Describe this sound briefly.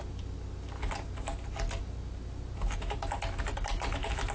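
Computer keyboard typing.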